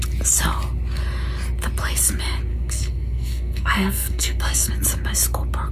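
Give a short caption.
A woman whispering, talking on in a breathy, unvoiced hush, over a steady low hum.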